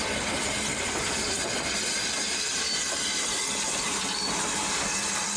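BR Standard 9F 2-10-0 steam locomotive rolling slowly past at close range: a steady hiss of steam with the clatter of its wheels on the rails.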